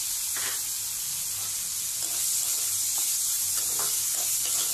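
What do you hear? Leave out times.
Chopped onion, tomato and ginger-garlic paste sizzling in hot oil in a metal kadai while a metal spoon stirs and scrapes the pan.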